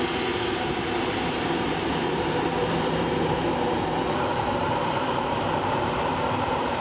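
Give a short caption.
Airbus A321 jet engines whining steadily as the airliner taxis.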